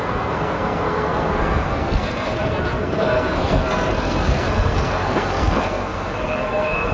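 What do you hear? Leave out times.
Heritage tram running along the line: a steady rumble of rail running noise.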